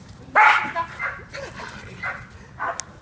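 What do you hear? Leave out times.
Young Australian Shepherd barking over and over in quick runs of short, sharp barks, a few of them louder, in excited play during training.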